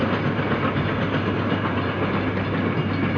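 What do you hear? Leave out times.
Steady running noise and rail clatter from the WAGR Pm-class steam locomotive Pm706 and its train, heard from a car driving alongside, mixed with the car's own road noise.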